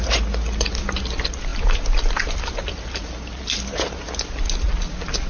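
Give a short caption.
Close-miked chewing and wet mouth clicks of a person eating bread and curry by hand, with many short sharp clicks throughout.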